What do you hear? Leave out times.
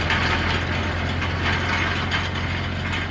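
Close up, the steel discs and frame of a Strumyk 2.4 disc harrow rattling and clattering as they cut through stubble behind the running Ursus C-392 diesel tractor.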